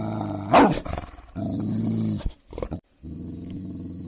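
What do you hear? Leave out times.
A dog growling deep and low, broken by short pauses.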